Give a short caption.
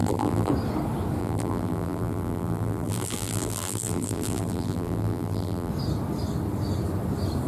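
Pipe wrench clicking and scraping against a metal hose bibb as it is gripped and turned.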